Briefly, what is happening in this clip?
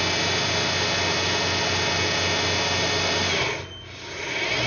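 VFD-driven spindle of a Grizzly G0704 CNC mill conversion running at about 5000 RPM with a steady whine.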